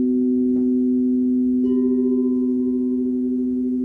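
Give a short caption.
Two crystal singing bowls ringing together, a low and a higher steady tone held throughout.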